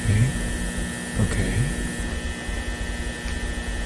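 Steady electrical hum of fluorescent ceiling lights: a high buzzing tone over a lower drone and rumble, with light hiss.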